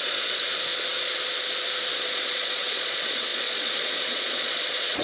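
Milwaukee brushless cordless drill running at steady full speed as it bores a hole through plastic, with a high, even whine. Near the end the motor winds down in pitch and stops.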